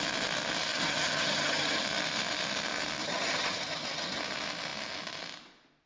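Electric arc welding: the welding arc gives a steady crackling sizzle that fades away near the end.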